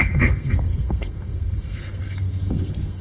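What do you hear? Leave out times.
Duck quacks.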